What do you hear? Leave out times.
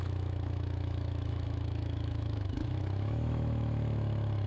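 Motorcycle engine running at a steady riding pace.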